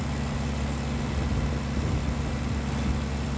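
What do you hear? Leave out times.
John Deere tractor engine running steadily while the tractor drives along.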